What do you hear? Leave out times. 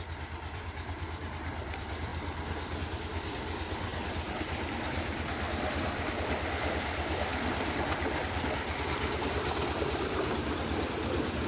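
A tubewell's diesel pump engine running steadily with a low, even throb, under water gushing from the outlet pipe and splashing into a concrete tank.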